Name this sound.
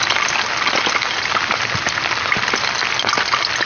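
rain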